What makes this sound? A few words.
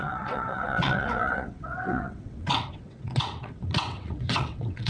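knife chopping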